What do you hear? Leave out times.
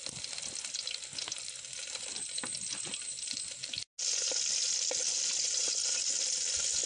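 Oil sizzling in an aluminium pot over a wood fire as pieces of food fry, with a spoon stirring and clicking against the pot now and then.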